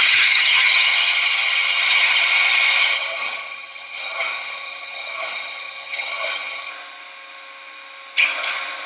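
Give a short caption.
Flash butt welding machine joining two steel pieces.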